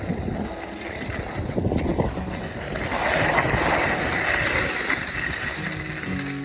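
Skis hissing and scraping over packed, groomed snow during a downhill run, with wind rushing over the microphone; the rush swells about halfway through.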